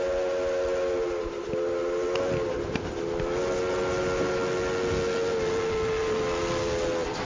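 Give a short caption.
Steam locomotive's three-note chime whistle blowing the grade-crossing signal, long, long, short, long, as the train approaches.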